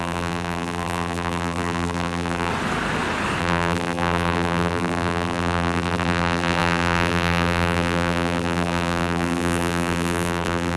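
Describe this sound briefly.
Steady road traffic noise from a busy multi-lane avenue.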